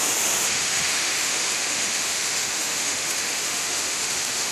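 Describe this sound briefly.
Steady rain falling on wet stone paving, a constant hiss.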